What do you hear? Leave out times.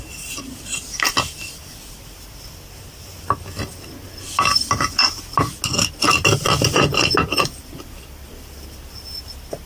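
Stone flake working an animal long bone.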